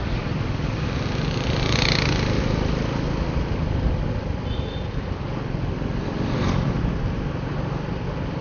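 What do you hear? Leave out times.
Riding a motorcycle in dense city traffic.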